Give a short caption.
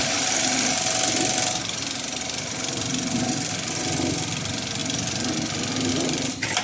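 HighTex MLK500 heavy-duty automatic pattern sewing machine running steadily, stitching a box-and-X pattern through thick polyester sling webbing.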